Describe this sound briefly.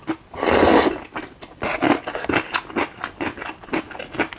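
Close-miked eating sounds.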